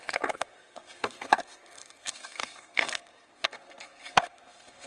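A dozen or so irregular knocks and clicks, with rustling between them: close handling noise.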